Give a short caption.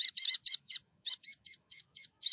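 Caged francolin (teetar) chicks peeping.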